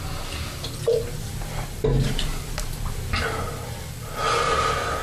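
A man breathing and sniffing while he gets ready for a vocal fry scream. There is a sharp breath about two seconds in and a longer breath near the end.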